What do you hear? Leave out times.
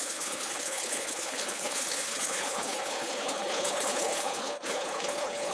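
Mechanical argan-nut shelling machine running steadily: a constant whine over a dense, even rattle.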